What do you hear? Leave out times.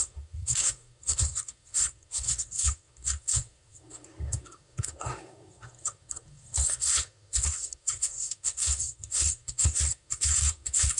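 Seeds and stringy flesh being scraped out of a halved spaghetti squash.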